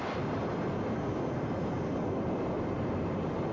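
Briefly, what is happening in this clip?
Steady rush of wind around a small homemade electric RC airplane in flight.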